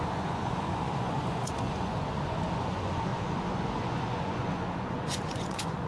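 Steady hum of nearby road traffic, with a light click about one and a half seconds in and a few more near the end as the box and pin card are handled.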